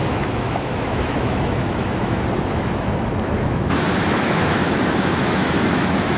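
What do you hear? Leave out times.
Ocean waves breaking and surf washing in a steady rushing noise. The character of the rush changes abruptly a few times.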